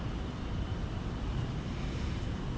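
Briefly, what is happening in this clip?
Steady low rumble of city street noise, with no distinct events.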